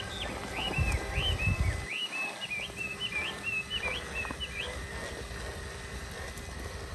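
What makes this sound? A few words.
bird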